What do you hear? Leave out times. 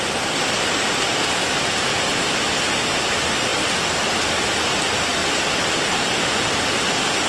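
Steady rain of a thunderstorm downpour, an even hiss that holds at the same level throughout, with no thunderclap.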